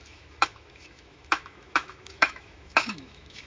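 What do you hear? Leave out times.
Steel mason's trowel tapping clay bricks to bed them in mortar.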